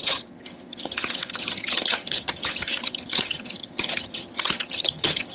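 Fingertips scratching and rubbing close against the microphone in an ASMR scalp massage: a run of irregular, crisp crackles and scratches.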